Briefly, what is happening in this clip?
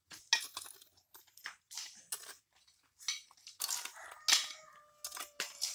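Hoes chopping and scraping into dry, stony earth while digging a foundation trench: an irregular run of crunching strikes.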